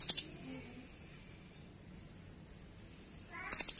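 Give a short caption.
Caged rambatan doraemon (blue nuthatch) fluttering its wings in several loud, short bursts, with light ticking and short high calls.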